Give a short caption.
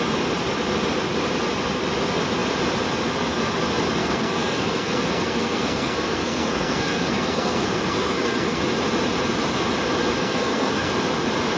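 Cessna 172M's four-cylinder Lycoming O-320 engine and propeller running steadily in flight, with the rush of air over the airframe, heard inside the cabin. The level holds even throughout.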